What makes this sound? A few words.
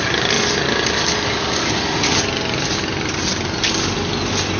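vehicle engine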